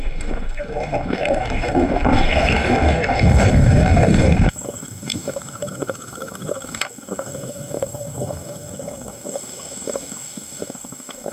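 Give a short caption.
Scuba breathing heard through an underwater camera.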